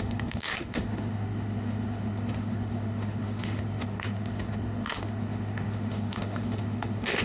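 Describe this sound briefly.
A Kinder Joy egg being unwrapped and opened by hand.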